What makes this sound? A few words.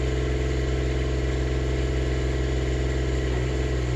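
derrick engine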